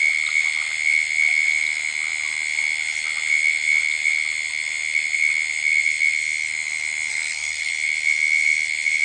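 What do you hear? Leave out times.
Night chorus of calling insects and frogs.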